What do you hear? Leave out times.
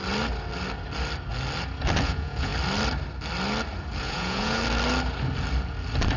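Demolition derby car engine revving hard through open header pipes, again and again in short rising surges. Sharp bangs of metal car bodies colliding come through it.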